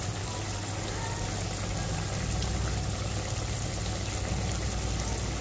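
Beef in curry-spiced sauce simmering in a frying pan over a gas burner: a steady, even bubbling hiss.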